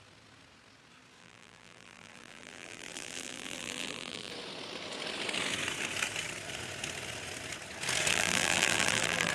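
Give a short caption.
Four-cylinder engine of a homemade Model T Ford tractor running under load as it pulls a plow, growing louder as it approaches.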